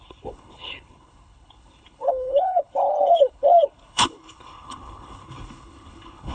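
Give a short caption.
Spotted dove cooing: four bouts of short rising-and-falling coos.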